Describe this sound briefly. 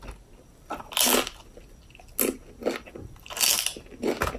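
Close-miked eating of chicken wings: scattered crunchy bites and wet chewing with short pauses between them.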